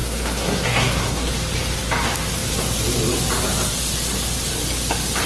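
Pork belly slices and garlic sizzling on a hot grill plate in a steady hiss, with a few short clicks and scrapes of metal tongs on the plate as food is moved around.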